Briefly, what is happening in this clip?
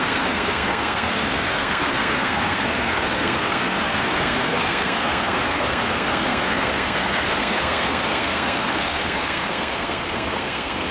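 Mountain stream rushing and splashing down a rocky cascade in a steady rush of water.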